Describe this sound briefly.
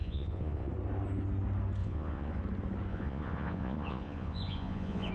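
Outdoor ambience: birds chirping over a steady low engine hum.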